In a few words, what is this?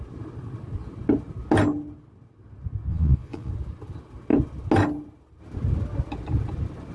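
hammer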